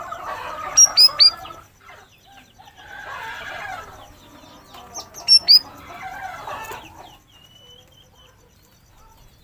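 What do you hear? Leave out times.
Cucak rawis bird calling in fits: clusters of short, sharp high notes that come several times, between stretches of harsh chattering.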